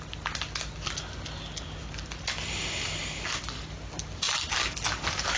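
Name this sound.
card pack wrapper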